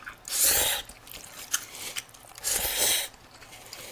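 Two loud slurps of instant cup-ramen noodles and broth, about half a second in and again about two and a half seconds in, with faint mouth clicks between.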